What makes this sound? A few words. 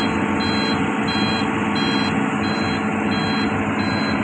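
excavator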